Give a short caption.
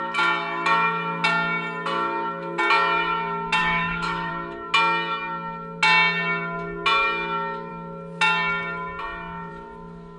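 Three swinging bronze church bells, cast by Felczyński in 1988 and tuned to F, B-flat and D, ringing together in overlapping strikes over a steady hum.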